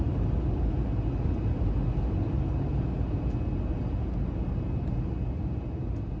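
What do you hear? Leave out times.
Jet airliner cabin noise on approach: the engines and the rushing air make a steady low roar.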